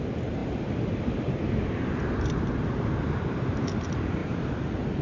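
Surf washing over rocks and wind buffeting the microphone: a steady rushing rumble, with a few faint light clicks about halfway through.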